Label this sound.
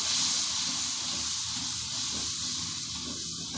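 frying food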